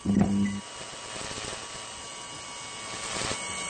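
Electrical buzz and hum of a neon sign switching on: a short buzzing flicker about half a second in, then a steady hum with hiss.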